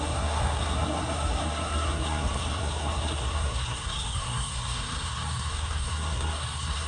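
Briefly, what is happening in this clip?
Tattoo machine buzzing steadily while lining with the needle on skin.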